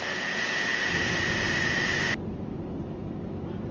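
Gantry steel-plate cutting machine's torch cutting through thick steel plate: a loud, steady hiss with a high whine. It cuts off abruptly a little over halfway through, leaving a low rumble.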